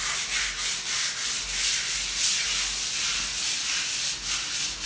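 Sandpaper rubbed by hand over a painted wall in quick, even back-and-forth strokes, a rhythmic scratching hiss. It is sanding off old, flaking paint before the wall is primed.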